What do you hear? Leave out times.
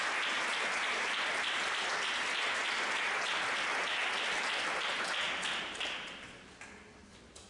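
Audience applauding: the last held note of the chamber ensemble dies away.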